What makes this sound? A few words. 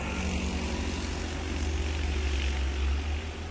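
truck engine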